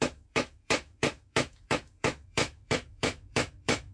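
Rubber mallet repeatedly striking the top of a wooden cherry-branch stake, driving it into dry, compacted soil: a steady run of sharp knocks, about three a second.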